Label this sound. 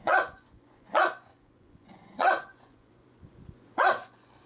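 dog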